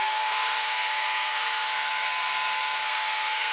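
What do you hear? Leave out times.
Jobsite table saw running, a steady motor whine over an even hiss, as plywood is fed through the spinning blade.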